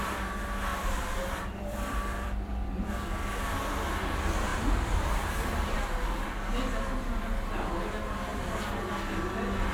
refrath, siebenmorgen, schuhgeschäft, schuhputzmaschine
nachmittags in schuhgeschäft - kind an schuhputzmaschine
soundmap nrw - social ambiences - sound in public spaces - in & outdoor nearfield recordings